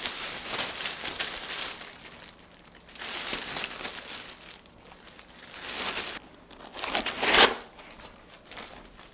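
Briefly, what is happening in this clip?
Thin plastic bags crinkling in repeated bursts as they are handled: a clear bread bag and a Glad Flex'n Seal freezer zipper bag being pulled open.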